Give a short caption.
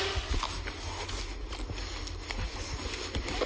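Pokémon cards in a binder's plastic sleeve pages being handled: soft rustles and light taps as a hand moves over the cards, over a low steady hum.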